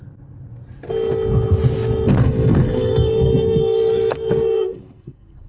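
Car horn held down for nearly four seconds, starting about half a second in and cutting off suddenly. It is a steady two-tone blare, with two sharp clicks partway through, over low road rumble.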